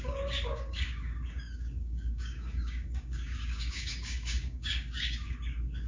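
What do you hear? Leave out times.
Chickens scratching and pecking in wood-shavings bedding.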